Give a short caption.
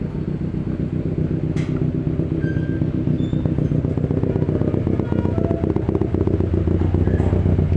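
Street traffic.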